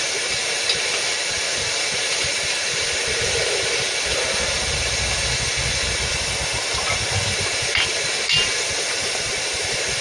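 Hot sand-coated lead fishing weight held in a pot of water on a spoon, sizzling with a steady hiss as the water boils around it and cools the lead. Two sharp clicks near the end.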